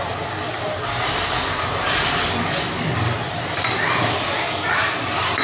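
A metal ladle clinks sharply against an aluminium soup pot twice, about three and a half seconds in and again near the end. Under it runs a steady hiss from the pot of sweet bean soup boiling on the stove.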